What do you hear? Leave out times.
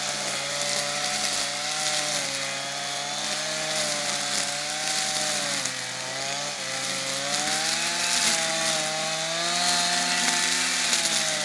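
Stihl petrol brushcutter running at cutting speed through thick weeds and undergrowth, with a steady hiss over the engine.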